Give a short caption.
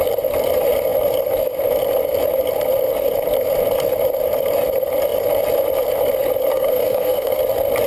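Steady rush of wind and tyre noise on a camera riding along on a cyclocross bike at race pace.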